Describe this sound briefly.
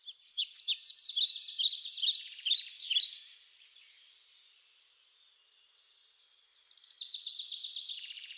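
Songbirds singing.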